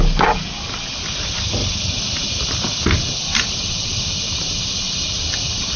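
A few sharp clicks and taps as a clamp meter and its test leads are handled and switched to the ohms range, over a steady high hiss.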